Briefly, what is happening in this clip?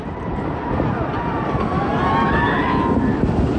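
Roller coaster trains running on an RMC hybrid coaster's steel track, a continuous rumble with scattered sharp knocks.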